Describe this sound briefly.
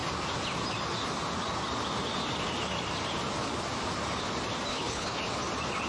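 Steady background hiss with faint, scattered short high chirps.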